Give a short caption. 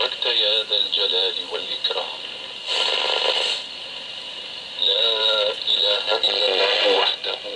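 Arabic religious speech from a shortwave AM broadcast station, heard through a home-built shortwave receiver with its IF filter on the broad setting.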